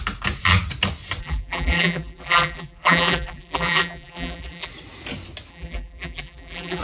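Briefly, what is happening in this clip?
Paper-towel-wrapped wooden stick scrubbed back and forth inside an Air Arms TX200 spring-air rifle's compression cylinder to clean it.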